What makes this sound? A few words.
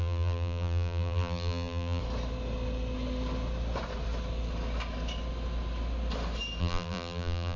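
excavator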